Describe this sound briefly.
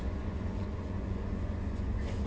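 Cabin noise inside a New Flyer XDE60 diesel-electric hybrid articulated bus: a steady low rumble from the engine and drivetrain.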